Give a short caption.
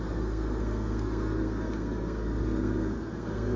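Case 125B excavator's diesel engine running steadily under working load as the bucket digs at tree stumps, its note shifting a little with the load, with a few short knocks along the way.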